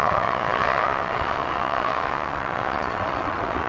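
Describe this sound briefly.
Steady distant engine noise, a continuous rushing drone.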